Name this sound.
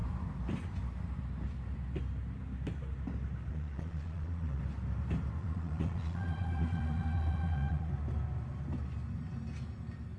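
train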